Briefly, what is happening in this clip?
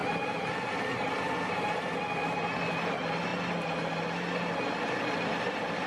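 Breville Barista Express's built-in conical burr grinder running steadily, grinding coffee beans into the portafilter.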